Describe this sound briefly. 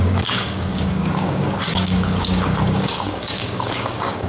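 Close-miked eating sounds: someone biting into and chewing food, with scattered short wet clicks and smacks.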